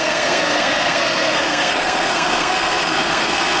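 Bernzomatic MAPP gas hand torch burning with a steady hiss of flame, held on a glued PVC fitting to heat and soften it.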